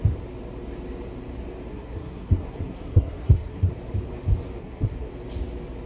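Irregular soft low thumps, about a dozen, over a steady low hum, with a short, faint rustle near the end.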